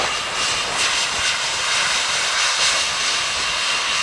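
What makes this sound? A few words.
jet engine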